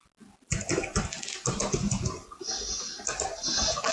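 Computer keyboard being typed on: faint, irregular keystrokes that start about three-quarters of a second in and run on in a quick, uneven patter.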